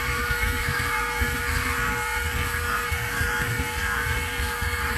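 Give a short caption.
Cordless electric beard clippers running with a steady hum while cutting stray hairs under a long beard.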